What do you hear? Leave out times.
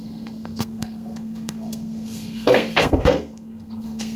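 A steady low hum with scattered light clicks.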